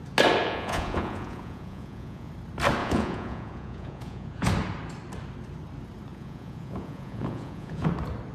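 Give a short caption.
A person's feet landing and stepping on gymnastics apparatus: irregular thuds on wooden and padded equipment, echoing in a large hall.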